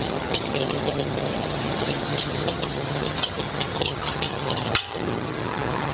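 Metal ladle clanking and scraping against a wok in quick, irregular strikes, over the steady low roar of the gas wok burner.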